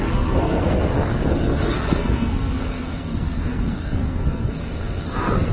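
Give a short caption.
Wind rushing over a helmet-mounted action camera's microphone, with tyre noise, as a mountain bike runs fast down a steep paved descent.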